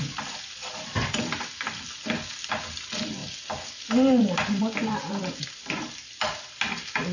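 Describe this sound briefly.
Pork pieces sizzling in a hot frying pan over a gas flame, with the spatula scraping and clicking against the pan again and again as they are stirred.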